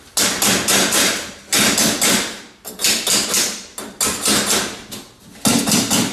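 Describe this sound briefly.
Hand tool work on a baseboard heater's metal pipe.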